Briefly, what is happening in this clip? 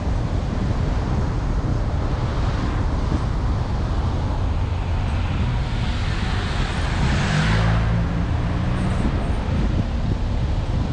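Steady road and wind noise from a vehicle driving along a street.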